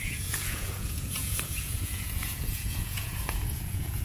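Wood fire crackling under a grill grate: a few sharp, separate pops about once a second over a low steady rumble.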